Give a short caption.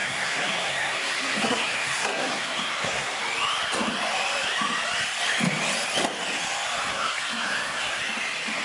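Several radio-controlled UTV trucks racing, their motors whining and sliding up and down in pitch as they speed up and slow down, with scattered knocks and clatters.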